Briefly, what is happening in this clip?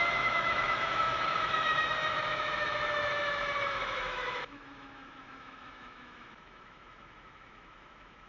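Sodi kart's 390cc four-stroke engine running as the kart slows, its pitch falling steadily.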